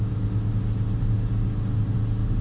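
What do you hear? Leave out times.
Tuned VW Golf TDI turbodiesel engine pulling hard under load, heard from inside the cabin over tyre and road noise.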